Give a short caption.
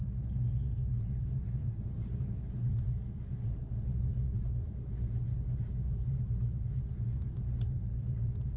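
Steady low rumble of an Amtrak Cascades passenger train running at speed, heard from inside the car, with a few faint clicks.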